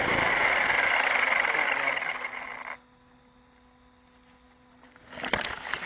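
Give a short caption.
Onboard-camera sound of an HPI Savage XS Flux brushless RC monster truck running away at speed through long grass, its throttle not cut because the failsafe failed to kick in: loud rushing noise of the motor, drivetrain and tyres in grass, with a whine.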